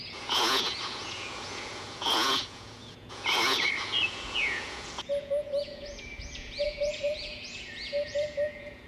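Three loud, short, noisy blasts about a second and a half apart, with small bird chirps behind them. Then, from about five seconds in, a small bird chirps over and over in quick rising-and-falling notes, with a soft low call repeating in short pairs beneath it.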